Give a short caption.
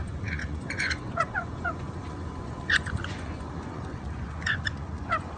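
Rainbow lorikeets giving short chirps and squawks in scattered clusters, over a low steady background rumble.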